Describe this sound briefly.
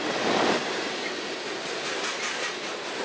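CSX freight train's tank cars and covered hoppers rolling past close by at speed, their wheels clattering over the rail joints in a steady loud rumble.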